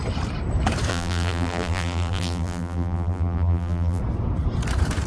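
Wind rumbling on the microphone, with a hooked bass splashing at the water's edge as it is pulled in to the bank.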